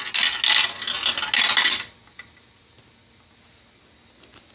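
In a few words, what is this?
marble run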